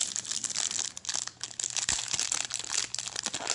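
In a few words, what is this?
foil wrapper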